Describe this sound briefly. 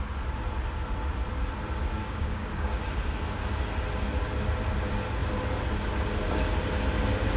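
Rail Polska 207E diesel locomotive hauling a freight train of coal wagons as it approaches, a steady engine drone and rumble growing gradually louder.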